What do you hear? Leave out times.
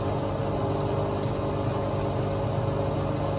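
Hoover Axi Smooth 1600 washing machine on its spin, drum and motor running steadily at speed with a whine and rush.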